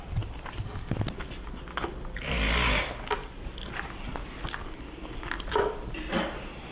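A fork tossing salad in a clear plastic container: a short rustle of lettuce about two and a half seconds in and a few sharp clicks of fork on plastic, the loudest near the end, along with some chewing.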